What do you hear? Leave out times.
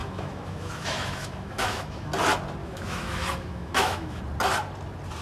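Plastering trowel scraping cement render across a rough masonry wall in about eight short, unevenly spaced strokes.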